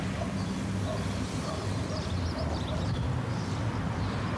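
Outdoor ambience of a steady low hum of road traffic, with a few faint bird chirps about two to three seconds in.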